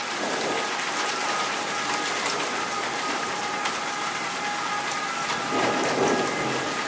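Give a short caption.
Steady rain falling in a violent thunderstorm.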